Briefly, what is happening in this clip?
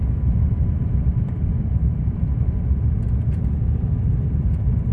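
Cabin noise of an ATR 72 twin-turboprop airliner on approach: a loud, steady, low drone of engines and propellers heard from a window seat.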